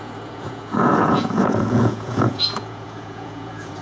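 An indistinct, muffled voice, heard briefly for about a second and a half starting a second in, over a steady low hum.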